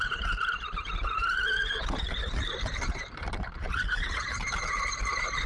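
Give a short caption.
Electric motor and gears of a WLtoys RC buggy whining, the pitch rising and falling with the throttle, over the rumble and knocks of its tyres and suspension on wet gravelly sand, heard from a camera mounted on the car.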